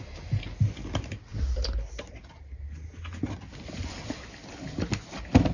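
Scattered light clicks and taps of plastic blister-pack toy car packaging being handled, with a sharper knock about five and a half seconds in.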